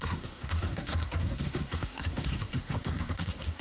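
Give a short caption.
Fast typing on the scissor-switch keyboard of a 2021 MacBook Pro 14-inch.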